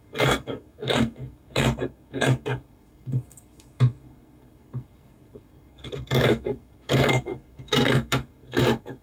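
Fabric scissors cutting through folded fabric in a run of short crunching snips, about one or two a second, pausing for about two seconds midway before the snipping resumes.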